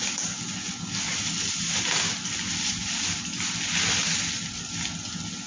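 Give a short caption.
Plastic bubble wrap crinkling and rustling as it is cut open with a utility knife and pulled apart by hand, with scattered sharp crackles.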